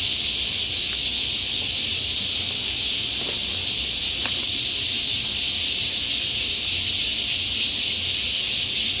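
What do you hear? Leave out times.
A dense chorus of insects in forest: a continuous high, even hiss that holds at one level throughout.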